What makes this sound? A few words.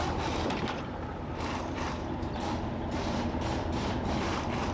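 vehicle engine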